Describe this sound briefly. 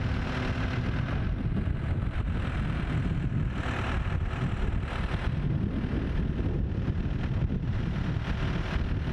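Diesel engine of a Case backhoe loader running steadily under load as its bucket pushes a steel shipping container along on wooden rollers.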